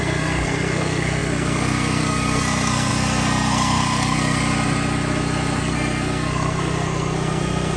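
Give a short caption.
An engine running steadily at constant speed, a continuous even drone.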